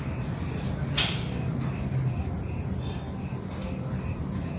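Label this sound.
cricket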